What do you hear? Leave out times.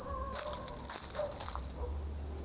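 Steady high-pitched chorus of forest insects.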